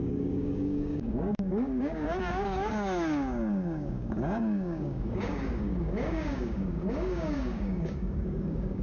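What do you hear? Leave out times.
Sport motorcycle engines accelerating hard, their pitch climbing and dropping sharply several times in quick succession, over a steady engine drone and wind rush.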